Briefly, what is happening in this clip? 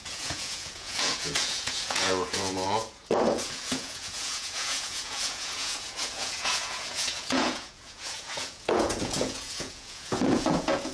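Unboxing handling noise: plastic wrap crinkling and rustling, with cardboard and styrofoam packaging rubbing and knocking in irregular bursts as parts are lifted out of a box.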